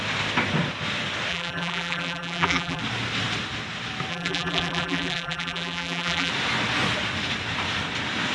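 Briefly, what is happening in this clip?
Inside the cabin of a Leopard 45 sailing catamaran under way in short, choppy seas: a steady rumble and wash of water along the hulls, with a few sharp knocks.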